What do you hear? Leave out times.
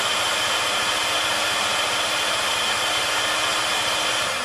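Sunbeam electric hand mixer running steadily with a motor whine, its beaters whisking kefir and flaxseed oil in a glass measuring cup until creamy.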